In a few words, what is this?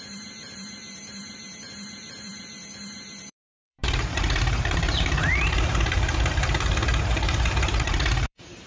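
engine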